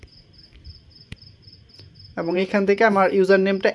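A high, evenly pulsing chirp, about five pulses a second, typical of a cricket. There is a single click just after the middle, and a man's voice starts talking about two and a half seconds in.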